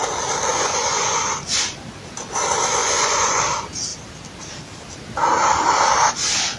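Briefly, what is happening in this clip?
Black marker pen drawing on paper: a few light taps of the tip.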